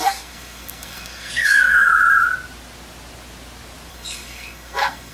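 Amazon parrot whistling: one long whistle of about a second, dropping a little in pitch, about two seconds in. A short, sharp call that sweeps down in pitch comes just after the start, and another near the end.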